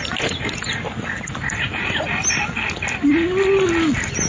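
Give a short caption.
A young goat kid drinking water from a cupped hand, with soft irregular wet lapping and splashing.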